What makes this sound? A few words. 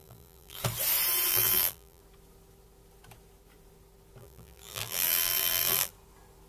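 electric screwdriver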